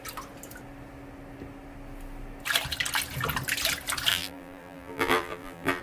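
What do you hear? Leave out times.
A heavy enamelled cast-iron pot lid clanks and rings briefly.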